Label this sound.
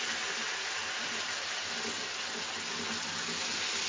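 frying pan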